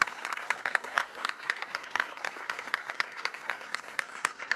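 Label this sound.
applause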